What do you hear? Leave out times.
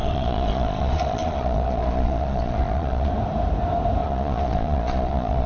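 Doha Metro train running at speed, heard from inside the front car: a steady rumble with a constant hum, and a few light clicks from the track.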